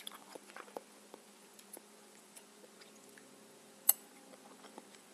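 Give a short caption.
Close-up chewing of soft, ripe papaya flesh: a run of small wet mouth clicks and smacks, mixed with a metal spoon scooping flesh from the papaya half.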